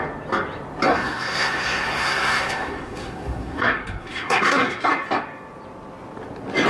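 Steel square tubing clanking and knocking as a length of tube is lowered into a steel frame and worked into place. A scraping slide comes a second or so in, then a quick run of sharp metal knocks around the middle and one more knock near the end.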